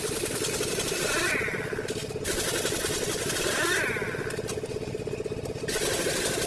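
Pneumatic impact wrench hammering on a truck's wheel nuts with a fast, steady rattle. It works in spurts of a second or two with a hiss of air, broken by short pauses.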